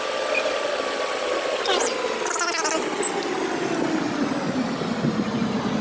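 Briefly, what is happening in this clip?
A vehicle engine's steady hum.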